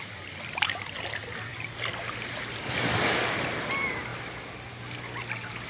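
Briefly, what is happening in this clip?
Small sea waves washing up on a sandy beach.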